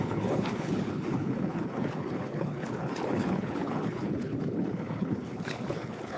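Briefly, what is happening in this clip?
Steady rumbling noise of a boat under way at sea, with wind on the microphone.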